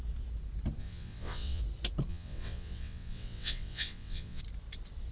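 Restored Bahco 18-inch adjustable wrench being handled on a nut: a string of short, sharp metal clicks and clinks, most of them in the second half, over a low rumble.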